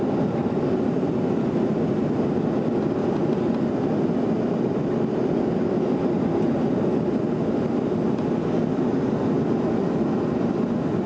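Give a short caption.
Steady engine and airflow noise inside the cabin of a Boeing 737-200 climbing after takeoff, from its Pratt & Whitney JT8D turbofans under the wing.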